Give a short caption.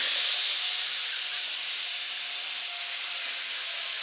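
N scale model train running laps around its track.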